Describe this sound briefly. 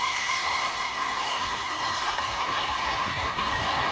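Sm2 electric commuter train passing close by, its wheels hissing on the rails, with a steady high whine throughout.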